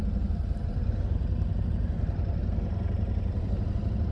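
Royal Enfield Continental GT650's parallel-twin engine running steadily as the motorcycle rolls slowly across an intersection.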